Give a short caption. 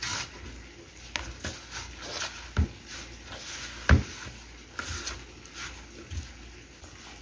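A hand kneading crumbly flour-and-butter dough in a plastic mixing bowl: soft, irregular rubbing and squishing.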